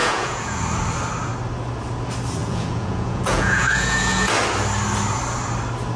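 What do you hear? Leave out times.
Hammer blows on wood.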